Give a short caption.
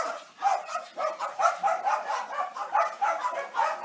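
Several dogs barking at once in a dense, overlapping chorus of rapid barks.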